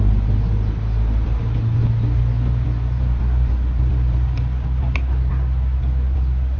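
A steady low engine hum, with two faint clicks about four and a half seconds in.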